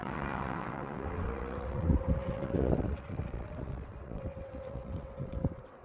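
Mobility-scooter electric drive motor in a child's miniature Land Rover, whining at a steady pitch as it drives. The whine starts about one and a half seconds in. Gusts of wind hit the microphone a couple of seconds in.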